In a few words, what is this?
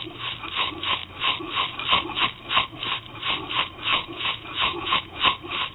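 snap swivel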